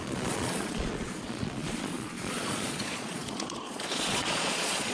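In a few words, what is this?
tarp rustling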